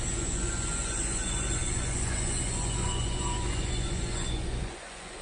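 Crawler crane's diesel engine running steadily under load while it holds a steel girder on its hoist rope, with a steady high-pitched hiss over it that fades out near the end. About four and a half seconds in, the low rumble suddenly drops away.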